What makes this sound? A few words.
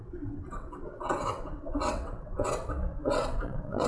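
scissors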